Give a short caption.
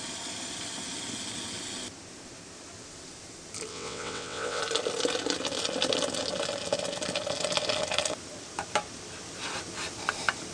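Hot water hissing in an enamel kettle on a gas burner.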